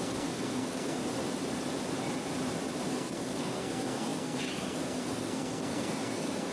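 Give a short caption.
Steady noise of a glassworks hot shop, its furnaces and oven blowers running.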